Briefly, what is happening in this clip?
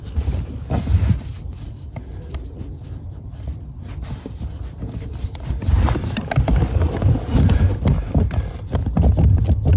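Irregular knocks, clicks and rubbing from gloved hands working on the clutch pedal mounting under the dashboard, with sleeve and arm brushing against the microphone.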